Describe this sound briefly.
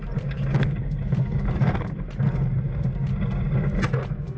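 A car heard from inside its cabin while driving over rough ground: a steady low engine drone with repeated knocks and rattles as the body jolts over the bumps.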